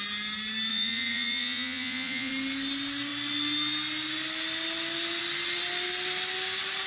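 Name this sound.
spindle motor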